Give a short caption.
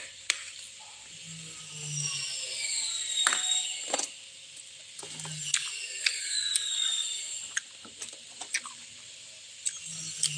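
Metal spoon clicking and scraping against a plastic plate while someone eats, in scattered sharp clicks.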